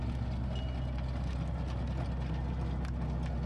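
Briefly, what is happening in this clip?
Case DX40 compact tractor's diesel engine running at a steady speed, powering a rear-mounted rototiller.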